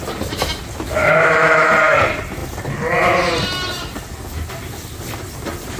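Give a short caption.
Lambs bleating.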